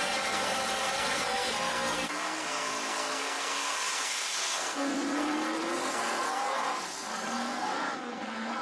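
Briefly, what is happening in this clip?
Drag cars' engines revving hard.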